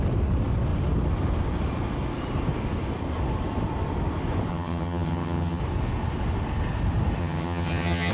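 Wind buffeting the microphone of a moving two-wheeler, a steady heavy rushing with the ride's engine and road noise under it. About seven and a half seconds in, another motorcycle passes close by and briefly rises above the wind.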